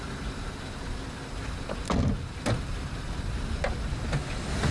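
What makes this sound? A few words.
pickup truck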